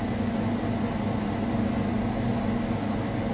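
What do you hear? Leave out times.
A steady low mechanical hum with a droning tone that does not change.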